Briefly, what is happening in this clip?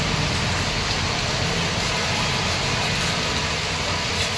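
Steady low background rumble.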